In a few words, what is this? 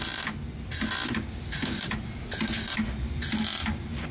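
air tool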